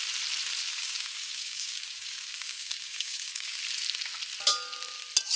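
Hot oil sizzling steadily in a pan with crushed garlic just added. Near the end a short metallic clink rings out, followed by a couple of sharp knocks.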